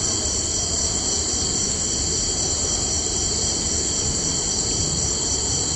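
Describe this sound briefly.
A steady, high-pitched chorus of insects trilling without a break.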